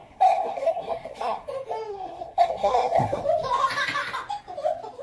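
A baby laughing over and over, high-pitched, with a dull thump about three seconds in.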